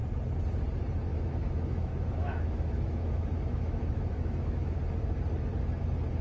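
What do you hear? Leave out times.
Engine and road noise of a car-hauler semi truck heard from inside its cab at highway speed: a loud, steady low rumble.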